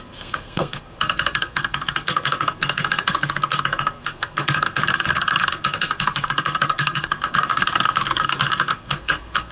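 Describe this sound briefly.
Mechanical keyboard fitted with FEI Plus switches being typed on: fast runs of keystrokes alternate with slower, separate key presses. The switches are lubed, and in some passages also filmed.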